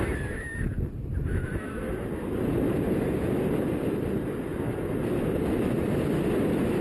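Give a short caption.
Wind from the flight airspeed rushing over the microphone of a pole-held camera under a tandem paraglider: a steady low rumble that swells and eases.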